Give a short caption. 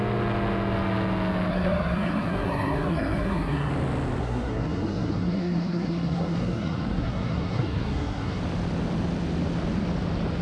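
Powered parachute's engine and propeller running steadily at flight power.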